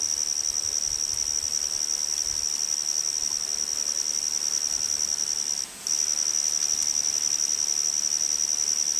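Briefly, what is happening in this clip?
Insects singing: one steady, high-pitched trill.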